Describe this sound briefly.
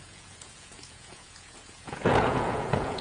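Steady rain falling, with five rolls of thunder.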